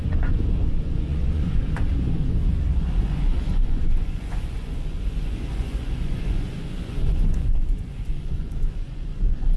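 Car driving on a rain-soaked road: a steady low rumble of engine and tyres on wet tarmac, with the hiss of rain and spray and a few faint ticks.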